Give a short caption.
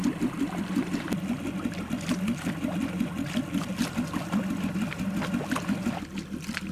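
Small outboard motor running steadily at low trolling speed, with water splashing and trickling against the boat's hull.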